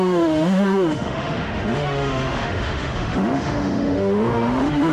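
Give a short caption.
Motocross dirt bike engine heard close up, loud, its pitch repeatedly rising and dropping as the rider opens the throttle, shifts and backs off around the track.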